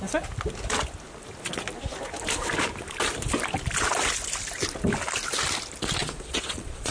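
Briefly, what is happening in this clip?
Side-by-side utility vehicle's engine idling steadily.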